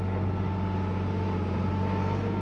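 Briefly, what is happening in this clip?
Site dumper's diesel engine running as it is driven, steady for long stretches with its pitch shifting as the throttle changes.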